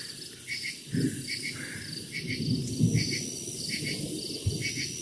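Crickets chirping in steady short repeated pulses, with a low rumble of thunder starting about a second in and fading over a couple of seconds.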